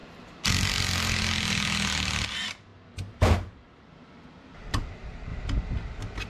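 A loud, steady noise lasting about two seconds, then scattered sharp clicks and knocks of tools and metal parts as the water pump bolts of a BMW HP4 Race engine are worked loose.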